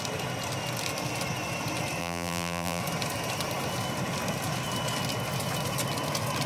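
Power Wheels Corvette ride-on toy driving on asphalt: the steady hum of its battery electric drive with its hard plastic wheels crackling and grinding over the rough pavement.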